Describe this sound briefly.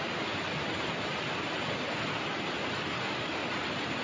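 Steady rushing of a shallow rocky river flowing over stones, an even, unbroken wash of water noise.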